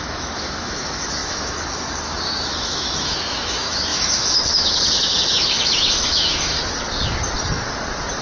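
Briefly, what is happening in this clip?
Small birds chirping and singing in the trees over a steady low background noise.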